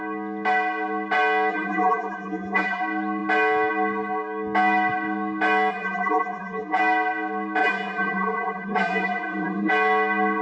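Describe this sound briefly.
Church bell ringing in a steady, unbroken series of strokes, each stroke's hum carrying over into the next so the low tone never dies away.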